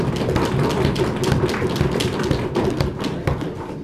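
Audience knocking on desks in applause, a dense, irregular patter of many knocks that dies down near the end.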